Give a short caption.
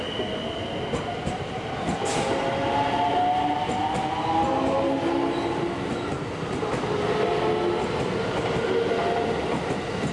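JR West electric commuter train pulling out of a station: the VVVF inverter drive whines in tones that rise in pitch in steps as it picks up speed, over a steady rumble, with wheels clicking over rail joints.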